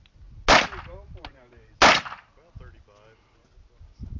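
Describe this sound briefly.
Three handgun shots fired singly.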